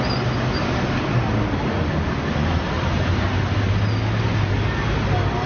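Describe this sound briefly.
Steady street noise: a low hum of traffic under a general hiss.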